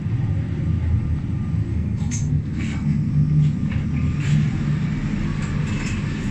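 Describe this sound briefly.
Glass-walled Schindler passenger lift car travelling upward: a steady low rumble of the ride.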